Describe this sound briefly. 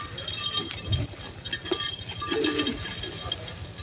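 Hands crumbling and crushing dry, gritty sand-cement chunks, the grains crunching and pattering down into a clay pot.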